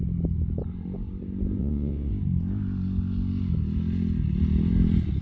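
Honda CRF 250R dirt bike's four-stroke single-cylinder engine running as the rider weaves through a line of cones, its pitch rising and falling with the throttle.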